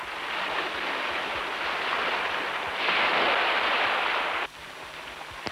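Small waves breaking and washing around a rock at the edge of a sandy beach, with a bigger surge about three seconds in. The surf cuts off suddenly near the end, leaving a quieter background and a single click.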